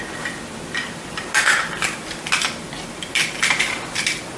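Scattered faint clicks and taps of two small diecast toy cars being handled and flipped over in the hands.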